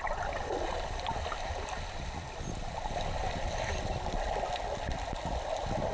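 Muffled underwater ambience of shallow seawater, heard through a submerged camera: a steady wash of water noise with low rumbling and a few soft knocks a little after five seconds in.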